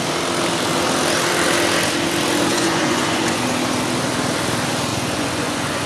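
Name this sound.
motor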